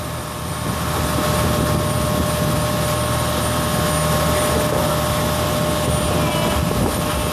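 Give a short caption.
Tow boat's engine running steadily at speed, with wind on the microphone and the rush of the wake.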